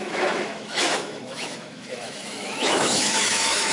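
Radio-controlled monster truck driving and turning on a concrete floor: its motor whine rises and falls with the throttle, and its tyres scrub, loudest near the end.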